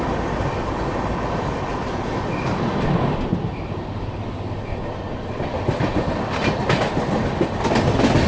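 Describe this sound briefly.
Two express trains running side by side at speed on parallel tracks, heard from an open coach door: steady rushing wheel and wind noise.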